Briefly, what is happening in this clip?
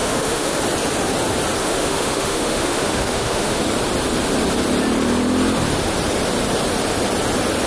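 Water pouring through a dam's sluice gates and churning into the river below: a steady rushing noise.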